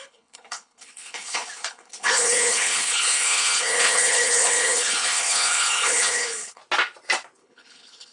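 Table saw ripping a plywood panel: a loud, steady whine with cutting noise for about four seconds, starting abruptly about two seconds in and stopping sharply. Light knocks and taps of the board being handled come before it, and a couple of short wooden knocks follow as the cut pieces are set down.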